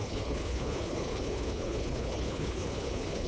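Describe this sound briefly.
Steady rushing of water spilling over small stone cascades and a low waterfall: an even, unbroken noise, heaviest in the low range.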